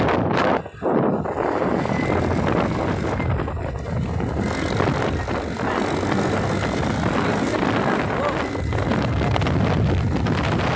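Wind rushing and buffeting over the microphone of a moving TVS Ntorq scooter, with the scooter running underneath. The rush drops out briefly about half a second in.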